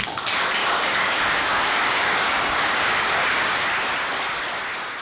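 Audience applauding, starting just after the reading ends and tapering off near the end.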